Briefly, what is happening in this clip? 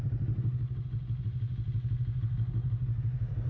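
Motorcycle engine idling steadily.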